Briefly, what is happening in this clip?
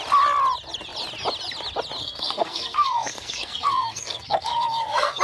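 Chickens clucking.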